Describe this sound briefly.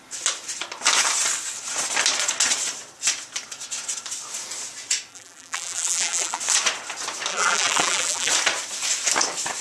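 Sheets of paper notes rustling and crinkling in irregular bursts as they are leafed through.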